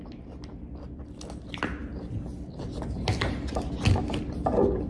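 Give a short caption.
A person chewing a mouthful of a homemade Chipotle-style rice bowl close to the microphone.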